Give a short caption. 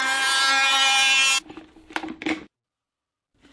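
High-speed rotary grinding tool cutting into the plastic shell of a ski boot.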